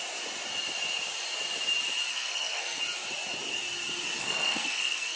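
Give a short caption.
Two EGO cordless electric blowers running steadily, a rush of air with a constant high whine, blowing water off a car's body. A few low gusts of air break through.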